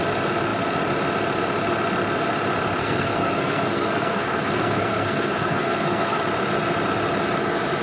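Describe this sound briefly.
Milling machine spindle driving a bearing-guided chamfer router bit, cutting a chamfer along the edge of a white Starboard (HDPE) plastic tray as it is hand-fed past: a steady high whine with cutting hiss.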